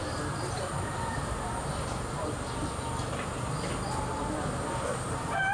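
Garden background with a steady high insect drone and scattered faint bird chirps. Near the end a rooster starts crowing loudly.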